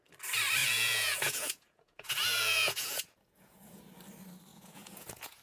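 Cordless drill run in two short bursts of about a second each, drilling the holes for a cabinet pull through a painted wooden cabinet door, followed by a quieter, lower running sound.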